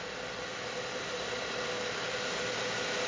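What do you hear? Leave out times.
Case tractor driving past on the road.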